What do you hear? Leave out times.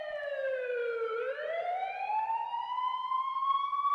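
Ambulance siren wailing slowly.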